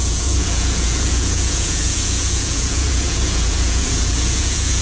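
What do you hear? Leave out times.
Gravity-feed paint spray gun hissing steadily as compressed air atomises the paint, with a steady low rumble underneath.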